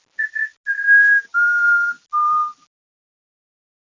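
A man whistling a short tune faintly: a few quick notes, then three longer held notes, each one lower than the last.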